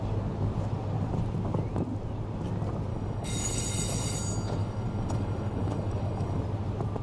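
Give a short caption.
Steady outdoor background noise with a constant low hum.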